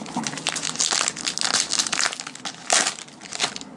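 Paper card-pack wrapper crinkling and crumpling in the hands, a run of irregular crackles with one sharp crunch about three seconds in.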